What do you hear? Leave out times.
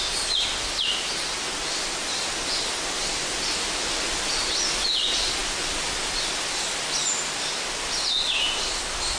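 Woodland birds giving short, high, downward-slurred chirps again and again, over a steady background hiss of forest ambience.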